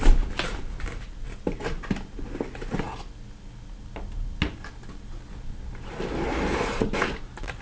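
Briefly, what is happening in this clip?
Cardboard shipping box being opened and rummaged through by hand: flaps scraping and rustling.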